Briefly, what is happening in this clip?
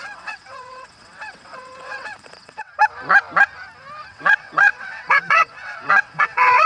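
A flock of Canada geese honking.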